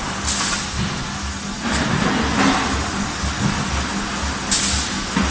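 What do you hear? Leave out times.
Hot-billet roller conveyor and shearing line running with a steady machinery hum and a regular low pulsing.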